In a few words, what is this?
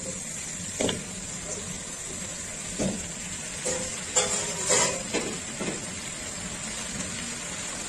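food in pan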